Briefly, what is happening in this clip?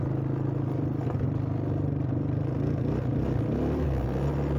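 Engine of a 1985 Suzuki four-wheeler (ATV) running steadily, its pitch shifting a little now and then.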